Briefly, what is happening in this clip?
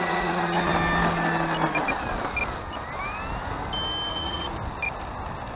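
Electric motor and propeller of an E-flite Carbon-Z Cub model plane taxiing close by.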